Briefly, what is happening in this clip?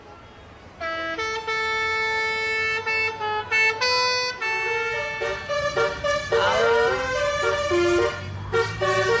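Bus 'telolet' basuri air horn playing a tune of short, steady notes that step up and down.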